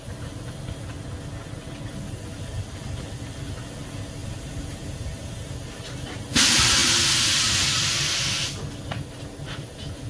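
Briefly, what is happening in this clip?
Wire-feed welder arc sizzling steadily on the steel plate of a smoker cabinet, in two runs.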